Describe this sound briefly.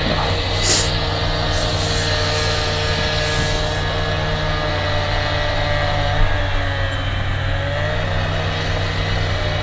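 The Old Town Sportsman Autopilot kayak's electric motor runs with a steady hum. Its pitch shifts slightly now and then as the motor speed changes.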